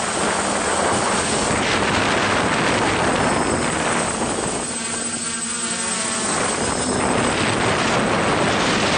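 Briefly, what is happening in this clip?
Steady whooshing rotor noise with a high whine.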